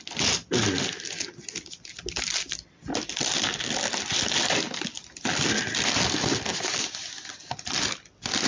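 Plastic mailer bag crinkling in irregular bursts, with short pauses between them, as it is pulled and worked around a tightly fitting box inside.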